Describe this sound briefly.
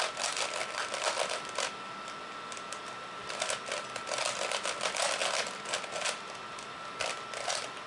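3x3 Rubik's cube being turned by hand: rapid bursts of plastic clicks and rattles as its layers snap round, broken by short pauses.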